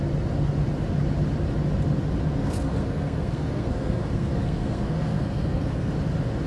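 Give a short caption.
Steady low rumble of a car's engine and tyres, heard from inside the cabin as it drives along a wet road.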